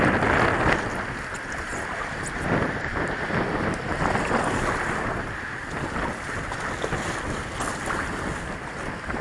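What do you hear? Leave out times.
Wind buffeting the microphone over water splashing and lapping around a Hobie Pro kayak as it is paddled toward shore, with a few light knocks on the hull and fittings.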